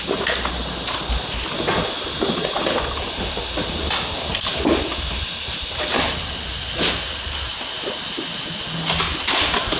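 Irregular clicks and light knocks, a dozen or so, from hands working parts at the window frame of a stripped-down VW Polo 9N3 rear door; the sharpest knocks come about four and a half and nine seconds in.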